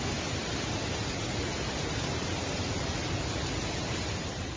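Flood-swollen waterfall: a torrent of muddy water crashing down a rock face, making a steady, dense rushing noise that fades near the end.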